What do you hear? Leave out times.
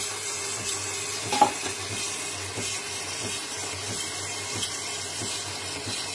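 De'Longhi PrimaDonna Elite's milk system frothing and dispensing milk into a glass.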